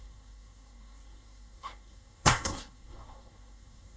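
A sharp clatter about two and a half seconds in, a few quick rebounding strikes: metal scissors set down on a wooden desk. A faint click comes just before it.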